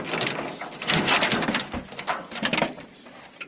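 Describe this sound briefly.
Hound being loaded into an aluminum dog box from a pickup's diamond-plate tailgate: claws scrabbling and scraping on the metal, with knocks and rattles from the box and its door. A few sharp clicks come first.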